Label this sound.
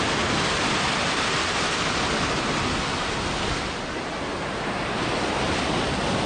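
ocean waves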